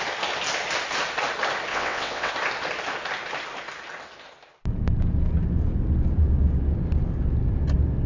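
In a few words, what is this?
applause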